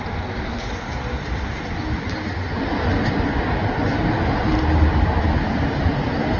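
Steady low vehicle rumble with a light hiss, growing slightly louder toward the end.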